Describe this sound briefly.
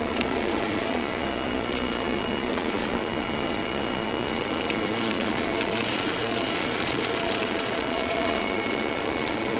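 Shark upright vacuum cleaner running steadily while pushed over carpet, a constant rushing hum with a steady whine in it. A few sharp ticks are scattered through it.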